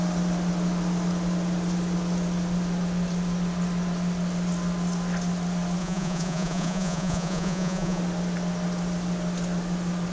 Tallinn, Baltijaam sculpture interaction - Tallinn, Baltijaam sculpture interaction (recorded w/ kessu karu)
hidden sounds, interaction with a giant spring sculpture outside Tallinns main train station.
Tallinn, Estonia, April 2011